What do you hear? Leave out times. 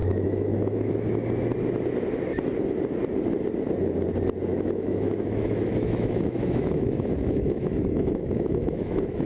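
BMW K1600GT on the move.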